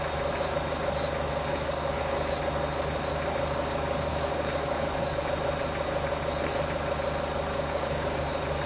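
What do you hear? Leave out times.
Insects chirring in a steady high-pitched chorus over a steady low hum.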